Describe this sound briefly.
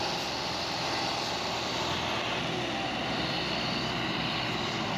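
Diesel tractor engines running while hauling a heavily loaded trolley.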